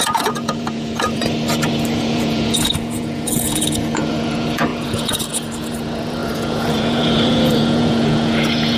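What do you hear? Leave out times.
Scattered light clicks, taps and scrapes of a glass pane and tape being handled and set into a metal cab frame, over a steady low hum.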